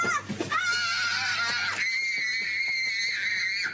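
A young boy screaming in a tantrum: long high-pitched screams broken by short gasps for breath, cut off sharply near the end.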